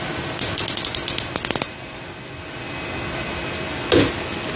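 Outside micrometer's ratchet stop clicking rapidly, about a dozen light clicks in just over a second, as the thimble is turned to close the spindle on a turned steel workpiece in the lathe chuck. Near the end there are two separate knocks as the micrometer is taken off the work.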